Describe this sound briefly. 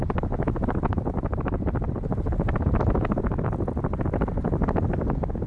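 Heavy wind buffeting on the microphone of a moving bicycle, with a dense, irregular rattle of clicks and knocks from the bike throughout.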